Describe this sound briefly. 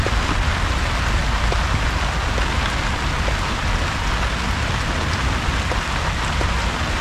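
Steady rain falling, an even hiss.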